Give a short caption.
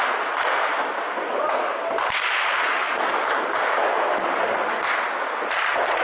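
Heavy gunfire from tanks on a ridge.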